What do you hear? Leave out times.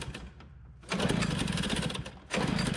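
1992 Arctic Cat Kitty Cat snowmobile engine on its first run after a carburettor cleaning and float adjustment.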